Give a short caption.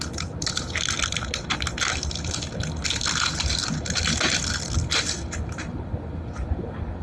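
Clear plastic packaging sleeve crinkling and crackling as it is handled and opened to take out an enamel pin on its backing card.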